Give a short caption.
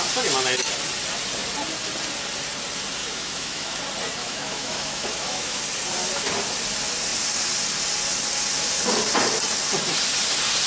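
Sauced yakisoba noodles sizzling on a hot steel teppan griddle while two metal spatulas toss and scrape them, with occasional clicks of the spatulas on the plate.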